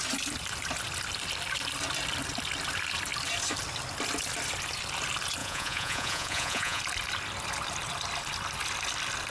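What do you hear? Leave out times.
Water from a garden hose running through a small gold centrifuge and trickling out of its spout into a gold pan, rinsing fine gold out of the machine's base trap.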